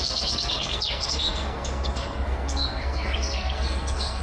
Morning chorus #2 Gmina Skoki, Poland - Morning chorus #2 Skoki, Poland
morning chorus with distant highway sounds
28 March 2012, 06:12